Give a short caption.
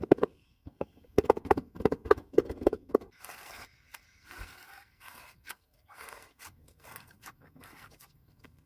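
Freshly laid ceramic floor tiles being tapped down into wet mortar, in quick runs of knocks with pauses between them. Fainter scraping follows.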